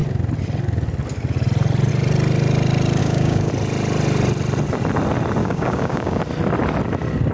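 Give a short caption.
Small motorcycle engine running while riding along, under a steady rushing noise.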